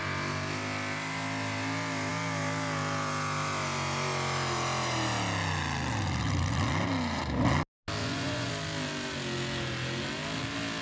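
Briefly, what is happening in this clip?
Small pickup truck engines running at high revs under load, each pulling a weight sled.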